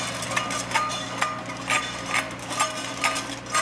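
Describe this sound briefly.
Round metal lids clinking and clattering against each other and the steel machine as a conveyor feeds them into a stacking machine.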